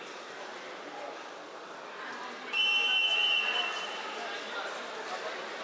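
Crowd chatter in a sports hall. About two and a half seconds in comes a loud, shrill signal tone lasting about a second, the kind that marks a stop in a wrestling bout.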